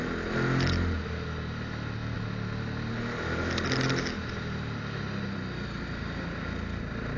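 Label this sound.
motorcycle engine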